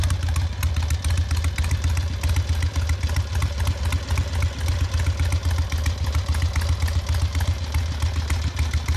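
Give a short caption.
Harley-Davidson XLH1000 Ironhead Sportster V-twin idling through short heat-wrapped exhaust pipes, firing in a steady pulse.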